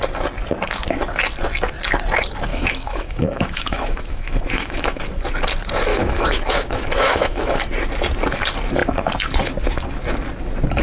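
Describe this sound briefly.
Close-miked biting and chewing of crispy deep-fried battered chicken, the coating crunching and crackling in many small, irregular snaps with each bite.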